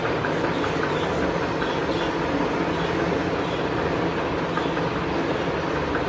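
Steady low mechanical rumble with a faint hum, and a single sharp click near the end.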